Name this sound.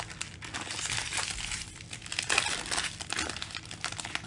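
foil wrapper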